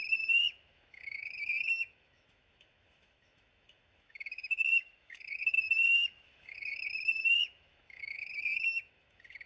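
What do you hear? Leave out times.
Penguin chirping: three bouts of four or five high, slightly rising chirps each.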